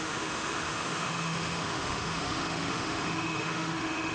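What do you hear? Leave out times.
1975 Hoover PowerDrive U6033 upright vacuum cleaner running steadily over carpet, a constant motor hum and whine with a slight rise and fall in level as it is pushed to and fro.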